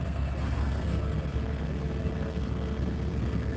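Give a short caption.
Helicopter in flight heard from inside the cabin: a steady, loud drone of engine and rotor.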